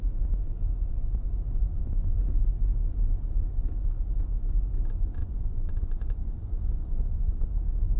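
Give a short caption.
Road noise inside a moving car: a steady low rumble of tyres and engine.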